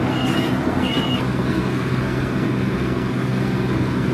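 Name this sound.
vehicle engine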